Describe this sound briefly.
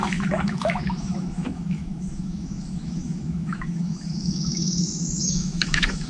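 Light water sounds and scattered small knocks of gear and paddle against a kayak hull, over a steady low hum.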